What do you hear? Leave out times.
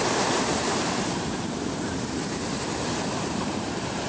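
Sea waves washing in and breaking against shoreline boulders.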